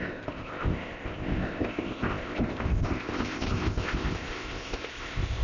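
Footsteps crunching and sliding on loose, gravelly ground, with irregular crunches and clicks, while wind buffets the microphone with a gusty low rumble.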